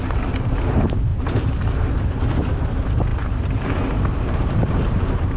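Wind buffeting the microphone and tyres rumbling over a dirt trail as a Ragley Big Al aluminium hardtail mountain bike descends at speed, with frequent small clicks and rattles from the bike, which the rider puts down to the internally routed cables banging inside the frame.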